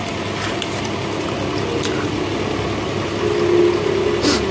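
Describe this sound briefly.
Metal spoon clinking and scraping against a bowl while eating soup.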